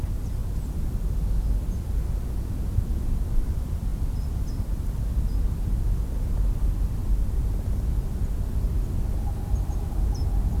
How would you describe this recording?
Sitting in the meadow with microphone facing to the park. Listing to birds left and right seemingly undisturbed by noise pollution. Recorder: Tascam DR-05